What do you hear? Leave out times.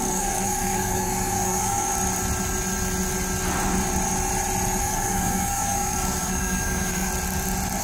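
Richpeace CNC rotary-head sewing machine stitching a duvet, its sewing head running at a steady speed with a high motor whine.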